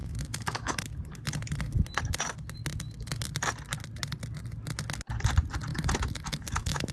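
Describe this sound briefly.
Plastic toy pieces being handled: a dense run of small clicks, taps and rustles as plastic toy food skewers are picked up and set down on a plastic tray.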